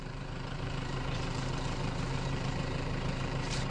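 New Holland 4040F vineyard tractor's diesel engine idling steadily close by.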